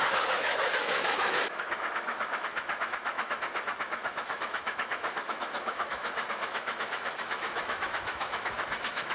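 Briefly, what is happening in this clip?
Steam locomotive running hard, a dense rapid beat of exhaust and running noise.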